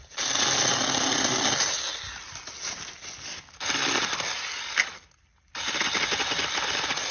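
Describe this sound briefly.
Small battery-powered handheld mini chainsaw cutting through brush.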